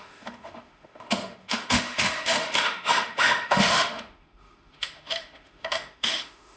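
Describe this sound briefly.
Metal hand tools clinking: sockets knocked about in a socket case.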